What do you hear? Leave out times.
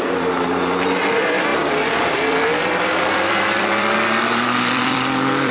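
Nissan GT-R Nismo GT3 race car's twin-turbo V6 accelerating hard past, its engine pitch rising steadily.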